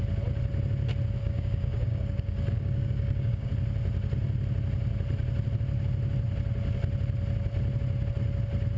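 Side-by-side UTV's V-twin engine idling steadily while the machine sits still, with a faint steady whine above it and a single light click about half a second in.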